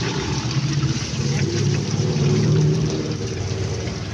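Beaten egg frying in a wok of hot oil, a steady sizzle and bubbling. A low drone comes in underneath about one and a half seconds in.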